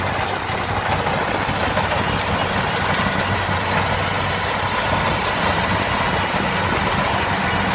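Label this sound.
combine harvester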